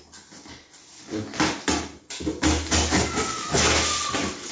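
Plastic packing tape being peeled and cut off a cardboard box: a series of short rasping rips, the loudest about four seconds in.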